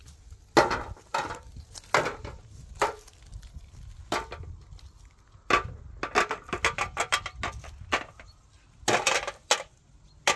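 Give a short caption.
Wood being struck.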